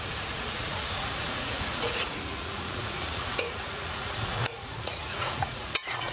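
Bottle-gourd greens with pumpkin and beans sizzling in a metal kadai, stirred with a large steel spoon that clicks and scrapes against the pan several times over a steady frying hiss.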